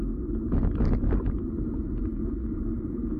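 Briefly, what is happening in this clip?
Steady, muffled rumble of an e-bike riding over a wet, rough road, picked up through the camera's waterproof case.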